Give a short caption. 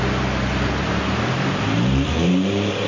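A tuned BMW 435i's turbocharged 3.0-litre straight-six is run on a chassis dyno through an ARMYTRIX valve-controlled exhaust.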